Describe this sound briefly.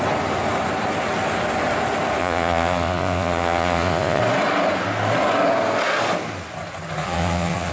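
Supercharged V8 muscle car accelerating hard, its engine revving up in pitch several times as it runs through the gears.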